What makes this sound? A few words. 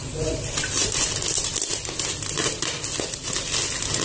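plastic bag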